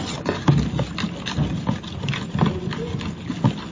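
Metal spoon stirring a liquid ice candy mixture in a plastic container, knocking and scraping against the sides in irregular light taps about twice a second.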